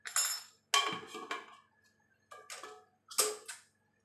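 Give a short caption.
Spice jars and their lids clinking and knocking as they are handled and set down on a stone counter: about eight sharp clicks and knocks, each ringing briefly.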